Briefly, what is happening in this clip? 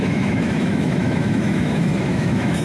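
A long freight train of open gondola wagons running past at speed, its steel wheels giving a steady rolling rumble on the rails.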